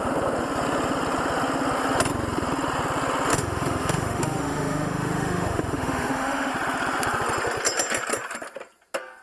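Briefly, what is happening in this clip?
Predator 212 Hemi single-cylinder engine with an aftermarket header, driving a CVT torque converter on a Coleman CT200U mini bike, running at wide-open throttle with a steady high note near its roughly 45 mph top speed.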